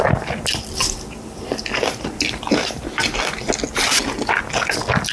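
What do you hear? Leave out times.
Close-miked chewing and crunching of mouthfuls of bibimbap and kimchi.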